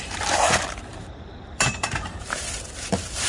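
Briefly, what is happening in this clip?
Plastic bags and wrappings crinkling while drink cans and a plastic bottle are handled and clink together, with a couple of sharp knocks.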